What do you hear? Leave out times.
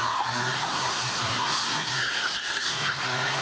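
Car engine revving and dropping repeatedly as the car is driven hard through a gymkhana course, with tyres skidding.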